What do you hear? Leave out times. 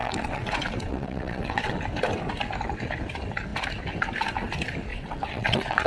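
Mountain bike clattering over rough rock and dirt on a descent: tyres crunching and the frame, bars and drivetrain rattling in quick irregular knocks.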